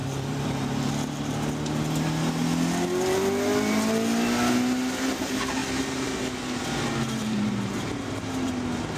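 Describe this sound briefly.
Car engine heard onboard, driven hard around a race circuit. Its note climbs under acceleration, drops suddenly at each gear change and falls away when slowing for corners, over and over.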